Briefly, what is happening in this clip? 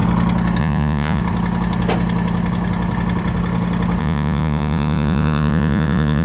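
1959 Edsel Corsair's 303-horsepower 361 cubic inch V8 idling steadily, heard at the tailpipe.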